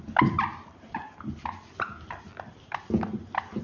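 Whiteboard being wiped, the eraser squeaking against the board in short strokes about twice a second.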